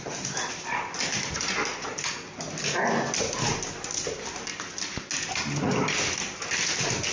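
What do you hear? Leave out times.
Dogs play-fighting: whining, yipping and short barks over scuffling.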